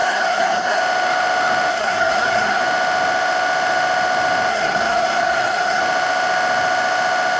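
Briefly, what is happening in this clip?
Electric drive motor of a 1/16 scale RC tugboat whining steadily under way.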